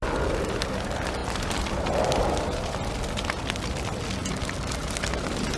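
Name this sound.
crackling noise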